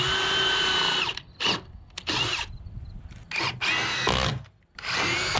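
Cordless drill running in about five separate bursts, the longest about a second and a half, while it works lag screws and countersinks in a wooden timber.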